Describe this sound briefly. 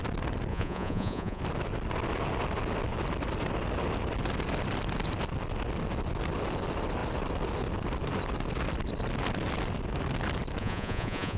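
A car driving along a paved road: a loud, steady rumble of engine, road and wind noise.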